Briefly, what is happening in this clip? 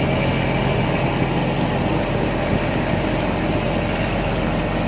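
A river vehicle ferry's engine running steadily under way: a low, even drone with a rushing noise over it.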